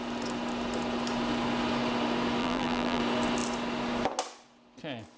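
Milling machine spindle running with a steady hum while drilling soft copper vise jaws. It is switched off about three and a half seconds in, drops away suddenly, and a brief falling whine follows as it winds down.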